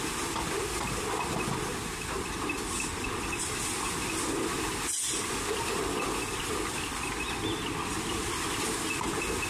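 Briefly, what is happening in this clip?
Bullock-driven Persian wheel (rehat) well turning fast.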